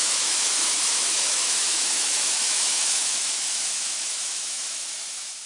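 Waterfall: falling water making a steady rushing hiss that fades out over the last couple of seconds.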